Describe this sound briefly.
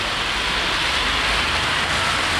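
Car tyres hissing on a wet road, growing steadily louder as the cars approach and drive over the level crossing.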